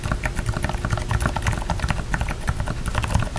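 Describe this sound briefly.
Fast, continuous typing on a mechanical keyboard fitted with hybrid switches: Greetech lower housings, Aliaz stems, Outemu Sky tops and 78 g progressive springs, lubed on stems and tops. The keystrokes run together in a dense, even stream of clicks.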